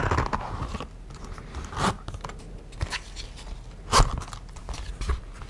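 Leather zip pouch handled close to the microphone: several separate sharp clicks and crinkles from its metal zipper and leather, the loudest about four seconds in.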